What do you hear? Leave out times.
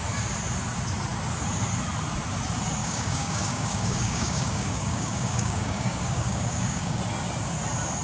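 Steady outdoor background noise, a continuous low rumble with hiss, with no clear animal calls standing out.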